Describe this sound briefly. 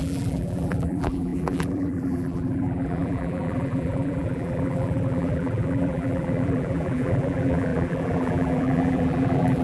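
Deutz-Fahr combine harvester's diesel engine running as the machine drives along the road, a steady hum that grows louder over the first two-thirds.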